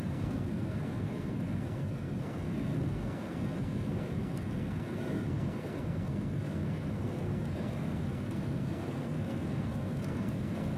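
Steady rumble of a Boeing 737's jet engines at taxi power, heard inside the cabin as the airliner taxis.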